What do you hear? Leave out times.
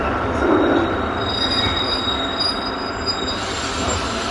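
Passenger train rolling slowly along a station platform, heard from an open coach window: a steady low rumble from the running gear.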